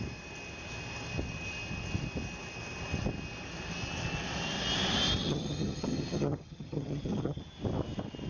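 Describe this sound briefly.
Embraer ERJ regional jet taxiing past, its rear-mounted Rolls-Royce AE 3007 turbofans giving a steady high whine over a low rumble.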